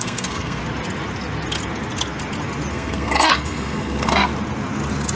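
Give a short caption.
Blue-and-gold macaws giving harsh squawks.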